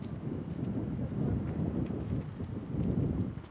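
Wind buffeting the camcorder's microphone: a loud, gusting low rumble that rises and falls.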